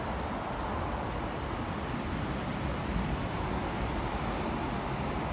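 Wind buffeting the microphone, a steady low rumble over even outdoor background noise. No alarm tone is sounding.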